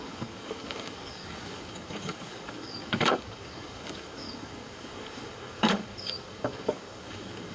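Two sharp knocks of beehive equipment being handled, about two and a half seconds apart, then a few lighter clicks, as frames, feeders and lids are moved in and out of the hive boxes. Underneath is a faint, steady hum of honeybees.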